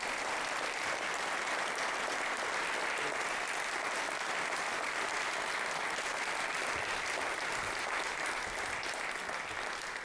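Audience applauding: steady, dense clapping that eases slightly near the end.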